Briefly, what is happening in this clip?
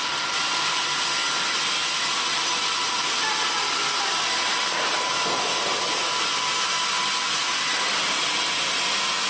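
Fimaksan multi-rip circular saw, a stack of blades on one vertical arbor, ripping a log lengthwise: a steady high-pitched whine and hiss of cutting.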